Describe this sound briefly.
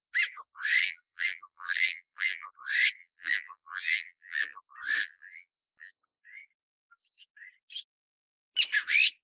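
Taiwan bamboo partridge calling.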